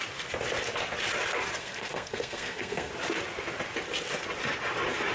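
Plastic shrink wrap crinkling as fingers pick at it on a cardboard box, with small crackles and taps of the box being handled. There are two sharper clicks near the end.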